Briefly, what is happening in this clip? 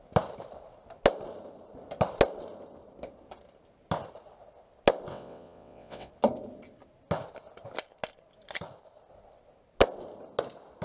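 Pistol shots fired in rapid strings with short pauses between, heard close up from the shooter's position. Some shots ring out briefly after each crack.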